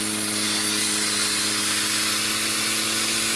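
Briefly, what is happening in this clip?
3D-printed Tesla turbine spinning on compressed air: a steady hum with a strong hiss of air. The builder takes the hiss for too much air escaping through the turbine's four open holes, so it is not building pressure.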